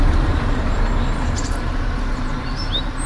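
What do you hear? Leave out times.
Small songbirds at a seed feeder: many short, high chirps and calls of tits, with scattered taps and knocks of birds landing and pecking on the dishes.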